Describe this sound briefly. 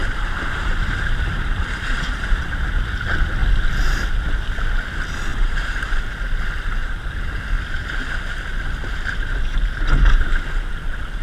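Water rushing and slapping against the hull of an RS100 sailing dinghy under way.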